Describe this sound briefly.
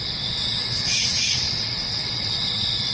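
Night insect chorus: a steady high-pitched trill.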